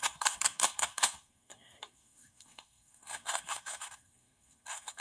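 Yuxin Little Magic Megaminx V3 magnetic puzzle being turned quickly, its plastic faces clacking into place as the magnets snap them into line: rapid clicks, about seven a second, in three runs with a pause of about two seconds after the first. The puzzle is unlubricated, straight out of the box.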